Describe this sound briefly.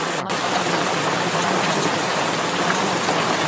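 Steady rain falling, an even hiss of drops with no breaks.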